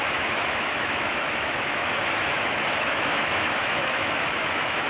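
Heavy rain falling steadily as an even, unbroken hiss.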